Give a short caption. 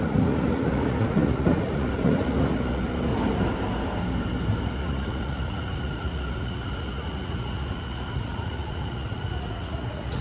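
Tobu 50000 series electric train heard from inside the car, running in a tunnel and slowing for a station. A heavy wheel-and-rail rumble fades as it decelerates.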